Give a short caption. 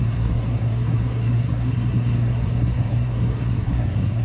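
Semi truck's diesel engine running steadily as the truck drives slowly, heard from inside the cab as an even low rumble.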